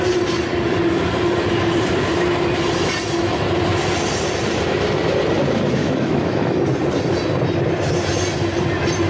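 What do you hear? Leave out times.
Coal cars of a Union Pacific coal train rolling past: a steady rumble of steel wheels on rail, with clacks over the rail joints and a steady ringing tone from the wheels.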